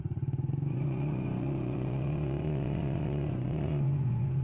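Small motorcycle engine rigged to drive a circular saw blade revs up from a pulsing idle about a second in and runs at high revs. Its pitch sags and then recovers a little past the middle.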